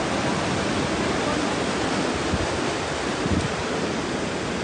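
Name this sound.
river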